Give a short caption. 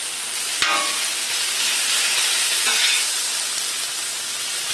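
Chopped beef sizzling on the hot steel top of a Blackstone griddle.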